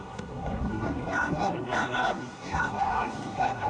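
Several voices shouting short calls across an outdoor soccer field during play, over wind rumbling on the microphone.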